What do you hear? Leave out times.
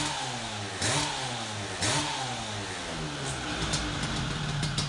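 Vintage Vespa's two-stroke engine through an aftermarket Rain Attack exhaust, blipped in quick clusters of revs that fall back each time, with steady idling between.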